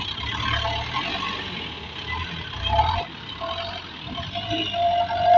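Diesel engine of a loaded Hino dump truck working as the truck drives through soft, rutted soil; the low rumble drops about three and a half seconds in as it pulls away, and a steady whine comes up and grows toward the end.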